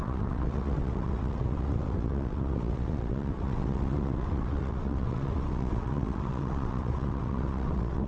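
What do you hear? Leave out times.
A car driving at steady speed: constant road and tyre noise with wind rushing past the microphone.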